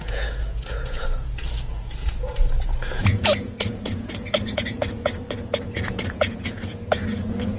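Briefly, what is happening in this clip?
A person doing push-ups close to the microphone.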